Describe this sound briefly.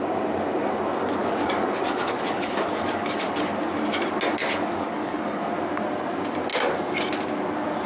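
A spatula scraping and knocking against a cast-iron skillet as a pancake is turned over, over a steady hiss. There are a few sharp knocks.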